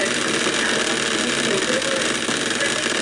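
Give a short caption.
Water heating in the glass lower bowl of a Bodum Pebo vacuum coffee maker on an electric stovetop, not yet at the boil. Bubbles form and collapse on the hot glass, giving a steady hiss and hum scattered with small ticks and crackles.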